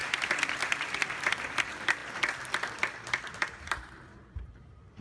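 Audience applauding, the clapping thinning out and dying away about three and a half seconds in. Near the end there are two dull low thuds.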